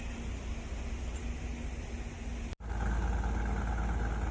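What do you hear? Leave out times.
Engine running steadily with a low drone.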